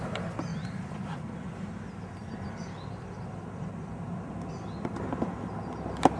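A small bird singing a short high phrase over and over, about every two seconds, over a low steady rumble, with one sharp click about five and a half seconds in.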